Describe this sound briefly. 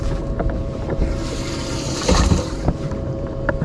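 Wind on the microphone and handling noise aboard a fishing boat.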